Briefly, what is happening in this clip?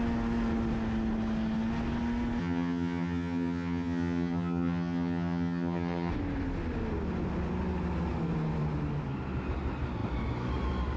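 Snowmobile engine running at a steady trail-riding speed.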